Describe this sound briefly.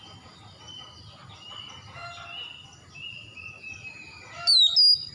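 Oriental magpie-robin (kacer) singing.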